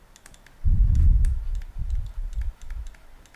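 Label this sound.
clicks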